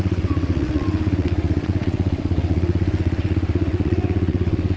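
Small motorcycle engine running at a steady speed, its exhaust pulsing rapidly and evenly.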